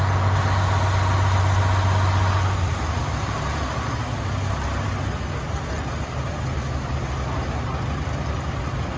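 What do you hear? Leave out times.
A shuttle boat's engine running, heard from on board as a steady low rumble with water noise.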